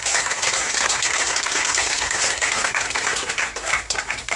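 Crowd applauding with dense, irregular clapping that thins out and dies away near the end.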